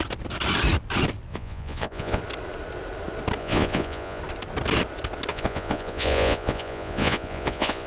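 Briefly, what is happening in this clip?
Screws, a metal plate and a cordless drill being handled on a metal workbench: irregular clinks, clatters and scrapes of metal on metal.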